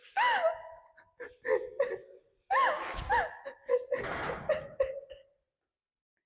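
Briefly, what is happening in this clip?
A woman crying: gasping sobs and short wailing cries, several of them falling in pitch, broken by sharp breaths.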